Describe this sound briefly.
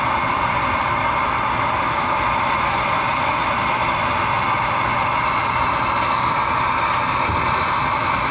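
Steady hiss of lab equipment running, like fan or air-flow noise.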